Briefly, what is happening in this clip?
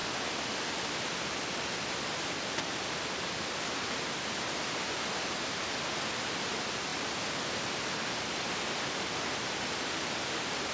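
Steady, even hiss with no other sound, the noise floor of a soundtrack-less old home-movie transfer.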